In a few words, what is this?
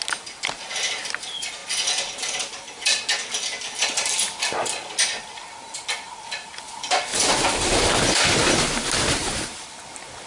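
parrot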